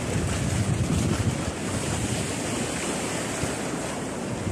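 Small sea waves washing and breaking in shallow water, a steady hiss, with wind buffeting the phone's microphone in low gusts, strongest in the first second or so.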